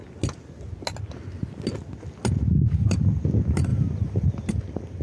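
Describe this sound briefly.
Short-handled pickaxe digging into stony soil.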